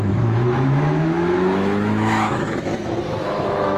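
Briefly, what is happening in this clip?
Ferrari F40 LM's twin-turbo V8 accelerating hard through the gears, revs climbing and dropping back at each upshift.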